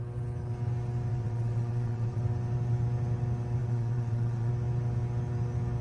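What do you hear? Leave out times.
Bard 3-ton wall-mounted heat pump running in cooling mode.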